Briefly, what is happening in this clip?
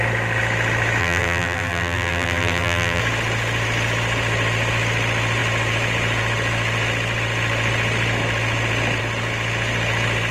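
Motorboat engine running steadily with a constant low drone as the boat travels along the water.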